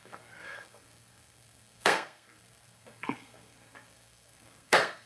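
Locomotive punches, downward knuckle punches, smacking into a focus mitt: two sharp smacks about three seconds apart, with a lighter knock between them.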